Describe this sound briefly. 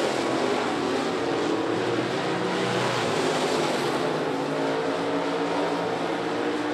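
Dirt-track stock car engines racing on a clay oval, several cars at once, their pitch rising and falling as they accelerate and lift through the turns.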